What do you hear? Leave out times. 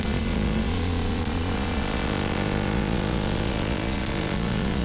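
Steady electrical hum with many overtones under a layer of hiss.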